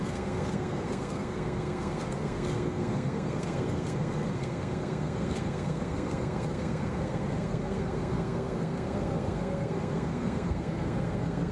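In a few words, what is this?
jet engine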